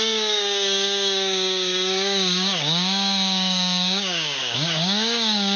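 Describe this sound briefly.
Stihl two-stroke chainsaw running at idle.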